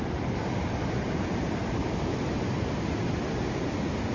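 Ocean surf breaking and washing up a sandy beach: a steady rushing roar of waves with no let-up.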